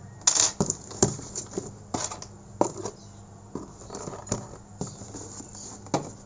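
Packing tape on a cardboard shipping box being slit and the flaps pulled open: a run of irregular sharp scratches, crackles and clicks, the loudest about half a second in.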